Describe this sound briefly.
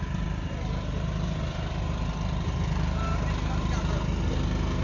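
Fishing boat's engine running with a steady drone.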